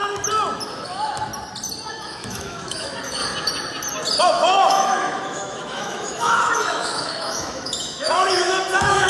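A basketball being dribbled on a hardwood gym floor during play, with sneakers squeaking again and again on the court, in a large echoing gym.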